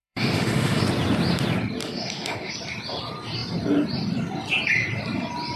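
Birds calling nearby: a steady run of short, high chirping notes, two or three a second, with a few faint clicks.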